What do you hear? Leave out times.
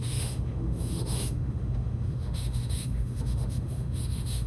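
Pencil scratching on drawing paper in a string of short, uneven strokes as lines are sketched in, over a steady low room hum.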